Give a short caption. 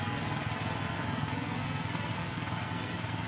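Small engine of a walk-behind power weeder running steadily while working a sugarcane furrow.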